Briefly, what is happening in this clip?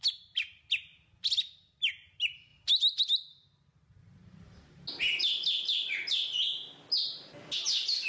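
Golden-fronted leafbird singing to call its flock.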